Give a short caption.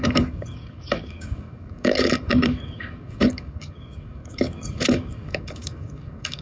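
Birds feeding on a seed-filled platform feeder: sharp clicks and taps of bills and feet on seed and the feeder tray, with short bird chirps in the background.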